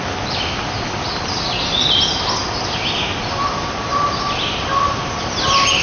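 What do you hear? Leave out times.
Wild songbirds chirping with short, repeated high notes.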